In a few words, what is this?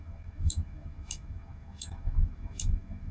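computer mouse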